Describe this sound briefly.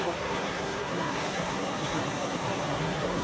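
Diesel Volvo tractor units driving slowly past one after another, their engines running steadily.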